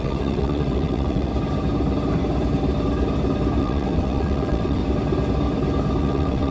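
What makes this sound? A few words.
motor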